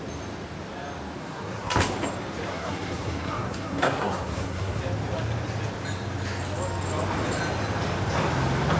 Lisbon, Travessa de São Bartolomeu - makeshift roof
sound nature of a scraggy scaffolding, a few stories high. on top of it a makeshift roof made of random wooden and random boards. due to strong wind the whole roof bounces, rattles and bangs against the pipes of the scaffolding. also sounds of a nearby restaurant.